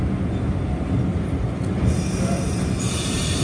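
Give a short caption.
EF65 electric locomotive hauling a freight train rolls slowly into the platform with a steady low rumble.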